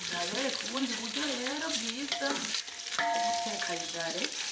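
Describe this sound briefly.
Beef shank pieces frying in oil in an aluminium pot, sizzling steadily, while a wooden spatula stirs and scrapes them, with scattered clicks of the spatula on the pot. A wavering pitched sound comes and goes several times over the sizzle.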